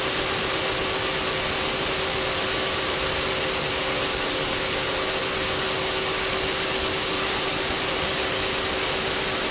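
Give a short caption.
Align T-Rex 600 radio-controlled helicopter in flight, heard from a camera mounted on it.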